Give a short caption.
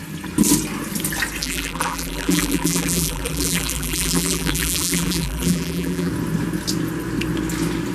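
Kitchen tap running into a stainless-steel sink as a coffee machine's plastic brewing unit is rinsed under it, with scattered knocks and clicks from the unit being handled.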